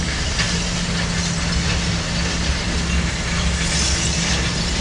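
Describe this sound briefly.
Outboard motor of a small aluminium boat running at low speed.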